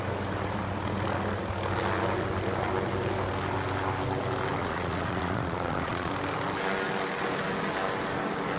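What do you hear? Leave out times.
Small helicopter hovering close by while stringing rope along power-line poles, a loud, steady rotor and engine drone.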